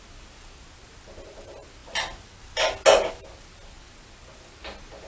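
Three or four short scraping clicks from the aluminium racing filler cap being handled and turned on a motorcycle fuel tank, the clearest a little past one and a half and two and a half seconds in.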